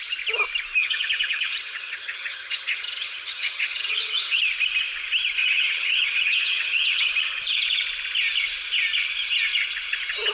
Unnamed Road, Colomieu, France - printemps dans le Bugey, coucher du jour
Dans le décors du film "l'enfant des marais"
Tascam DAP-1 Micro Télingua, Samplitude 5.1